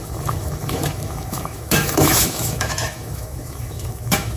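Soup simmering in a stainless steel pot while a metal ladle tips tomato wedges in and stirs, knocking against the pot. The loudest knocks come about one and a half seconds in, with a couple more near the end.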